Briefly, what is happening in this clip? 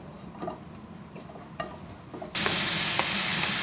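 Diced bacon frying in a dry nonstick frying pan, rendering in its own fat.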